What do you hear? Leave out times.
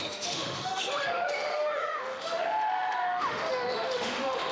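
Basketball being dribbled on a gym's wooden court, with repeated ball thuds, sneakers squeaking on the floor and voices calling out, all echoing in a large hall.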